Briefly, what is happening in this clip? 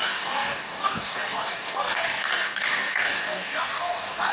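Five-a-side football in play: players shouting and calling to each other, with sharp thuds of the ball being kicked.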